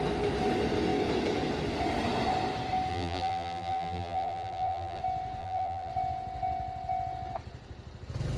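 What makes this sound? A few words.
level crossing bell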